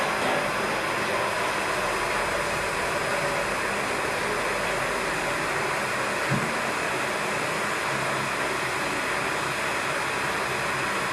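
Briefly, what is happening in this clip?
Small electric transfer pump starting up and running steadily, a constant rushing noise with a thin steady whine, as it drives hot caustic soda through a hose to the spray ball inside a stainless-steel fermenter during clean-in-place.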